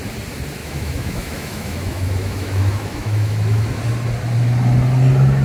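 An engine speeding up, its low note climbing in steps and growing louder through the middle of the stretch, over a steady wash of wind and sea.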